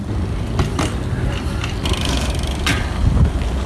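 BMX bike riding onto and along a wooden rail: tyres rolling on pavement and wood, with a few sharp knocks about a second in and again just before three seconds.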